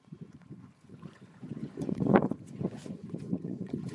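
Wind buffeting the phone's microphone over water lapping and sloshing beside the kayak, with a louder gust about two and a half seconds in.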